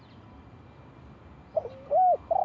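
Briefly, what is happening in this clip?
Spotted dove cooing.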